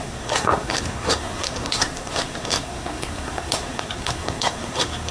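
Biting and chewing fresh raw pineapple: irregular crisp crunching clicks, several a second, the sharpest about one and a half seconds in.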